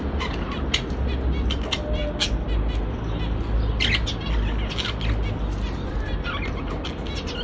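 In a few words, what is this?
budgerigar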